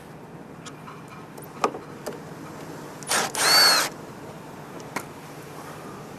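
Cordless impact driver run briefly, under a second, to back out a Phillips screw, its motor whine rising and then falling. A few light clicks of handling before it.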